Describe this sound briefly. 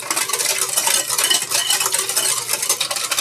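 Wire balloon whisk beating a thick mix of egg yolks, sugar, cornstarch and a little milk in a glass bowl: fast, continuous ticking and scraping of the wires against the glass. This is the egg yolk base for pastry cream being whisked smooth.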